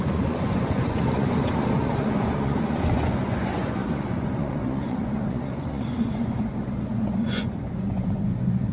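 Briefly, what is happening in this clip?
Chevrolet Tahoe 4.8-litre V8 heard from inside the cab, accelerating.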